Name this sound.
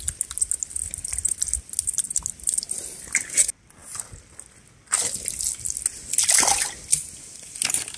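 mud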